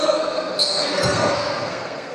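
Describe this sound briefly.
Basketball game in a gym: the ball bouncing on the wooden court amid players' and coaches' shouts, echoing in the hall.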